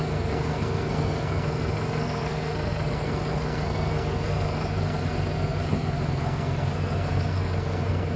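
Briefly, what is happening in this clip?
Kubota M9540 tractor's diesel engine running steadily, heard from the operator's seat.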